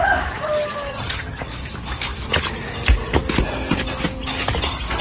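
A few sharp knocks at an uneven pace, most of them between about one and a half and four seconds in, over a low background rumble, with a brief voice near the start.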